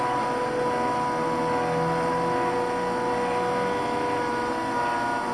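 Stepper motors of a home-built CNC hot-wire foam cutter whining steadily as they drive the lead screws and move the wire through the foam, with a lower tone dropping in and out as the axes change speed.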